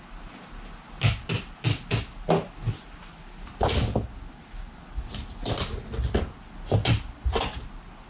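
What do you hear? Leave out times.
Casino chips and dice handled on a felt craps table.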